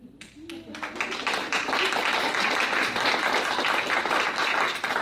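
A small audience applauding: a few single claps, then many hands clapping together from about half a second in.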